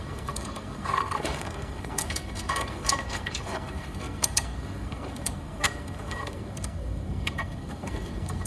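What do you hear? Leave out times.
Irregular small clicks and light rattles of wires and metal parts being handled as the rear motor's cable is threaded through a scooter's frame.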